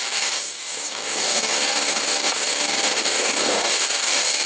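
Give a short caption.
Woodland Mills HM122 band sawmill's gas engine running steadily at high speed.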